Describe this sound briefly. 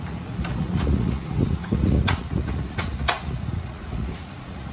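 Hands working the plastic carriage and ink-tube fittings of a Canon iP2870s inkjet printer.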